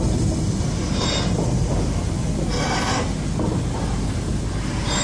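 BR Standard Class 4 2-6-4 tank steam locomotive No. 80135 working slowly: widely spaced exhaust chuffs, about one every one and a half seconds, over a steady low rumble.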